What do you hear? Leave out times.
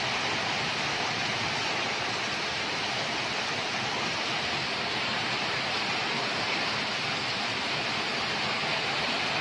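Heavy thunderstorm downpour: a steady, even rush of rain falling on leaves and pouring off the roof edge.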